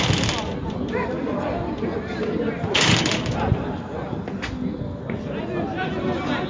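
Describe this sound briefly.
Shouts and calls of footballers across an outdoor pitch.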